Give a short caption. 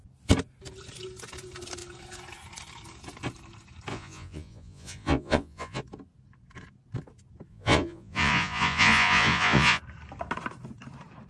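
Sharp clinks and taps of a glass pitcher and its metal lid.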